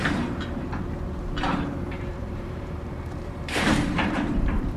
herne-wanne - schrottverladung am rhein-herne-kanal